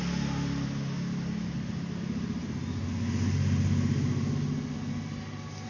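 A motor vehicle's engine passing by, its low hum swelling to a peak about three and a half seconds in and then fading, with a short knock near the end.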